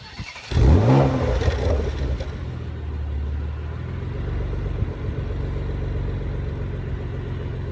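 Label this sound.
car exhaust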